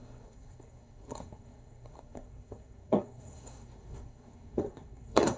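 Light handling noises of a rubber stamp being pressed onto card, lifted off and put aside on a tabletop: a few scattered soft knocks and taps, the loudest a knock near the end.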